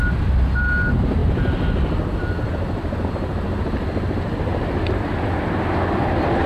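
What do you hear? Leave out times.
Diesel engines of heavy mine equipment: a Caterpillar 16H motor grader working toward the listener.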